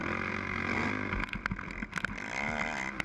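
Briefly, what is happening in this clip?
The rider's 450-class race quad's engine running hard, its pitch rising and falling over and over as it revs and shifts. Many sharp clicks and heavy low rumbles from wind buffeting the microphone run through it.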